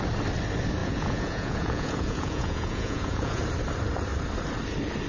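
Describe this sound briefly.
Motorcycle being ridden, a steady rumble of engine and road noise.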